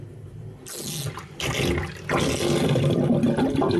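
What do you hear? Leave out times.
Water draining fast from a bathroom hand basin through a freshly unblocked drain.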